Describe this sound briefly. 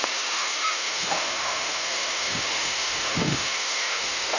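Steam locomotive Er797-86 arriving slowly, its steam hissing steadily and growing louder as it approaches, with a few low thumps from the running gear.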